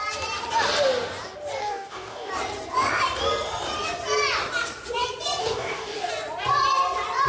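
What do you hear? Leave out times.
Many young children talking and calling out at once, a continuous hubbub of small voices.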